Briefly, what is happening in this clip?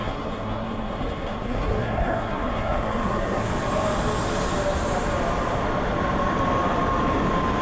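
N700-series Tokaido Shinkansen train passing through a station at high speed without stopping: a loud, steady rush of air and wheels on rail.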